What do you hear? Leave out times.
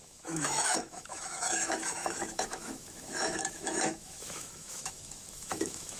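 A utensil scraping and clinking against a pan as a ghee-spread sandwich cooks, with a faint steady sizzle underneath.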